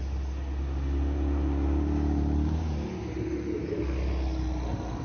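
Hot-air balloon's propane burner firing in a long, low rumbling blast that breaks off about three seconds in and starts again moments later.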